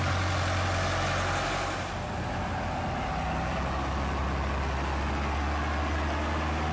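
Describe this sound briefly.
Tractor engines running steadily as a procession of tractors drives past one after another.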